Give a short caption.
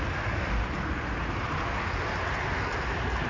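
HO-scale model diesel locomotive and hopper cars running along the track: a steady rushing noise of motor and wheels on rail that grows a little louder.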